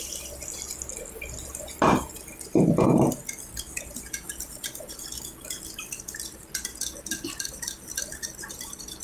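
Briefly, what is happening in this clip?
Wire whisk stirring sugar into egg and butter batter in a ceramic bowl: faint, continuous small clinks and wet ticks of the whisk against the bowl.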